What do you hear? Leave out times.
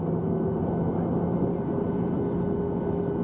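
Inside the cabin of a Boeing 737-900 taxiing after landing: the CFM56-7B jet engines running at idle, a steady drone with a low hum whose pitch wavers slightly.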